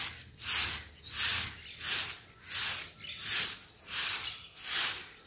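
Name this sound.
broom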